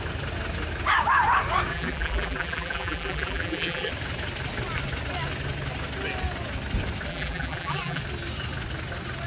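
An ice cream van's engine idling with a low steady hum. A dog barks about a second in, over faint background voices.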